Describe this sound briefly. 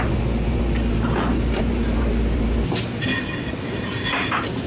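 Scattered knocks and clinks from a knife and a large fish being handled on a plastic cutting board over a stainless steel counter.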